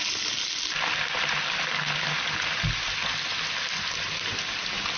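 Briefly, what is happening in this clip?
Hot oil sizzling steadily as floured mackerel and horse mackerel fillets shallow-fry in a frying pan, with a few light knocks.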